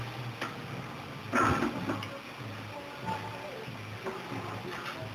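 Mostly near silence while a steel threaded rod and its nuts are handled in a bench vise: a few faint ticks and one sharper metallic click about a second in.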